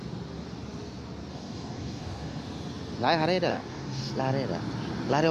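A steady low background rumble, like distant traffic, with a man's voice breaking in with a few short vocal sounds from about halfway through.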